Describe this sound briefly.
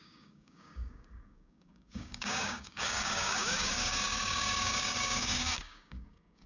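Power drill boring a pilot hole with a small twist bit into the top edge of a wooden door.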